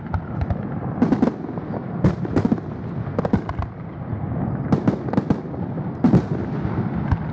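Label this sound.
fireworks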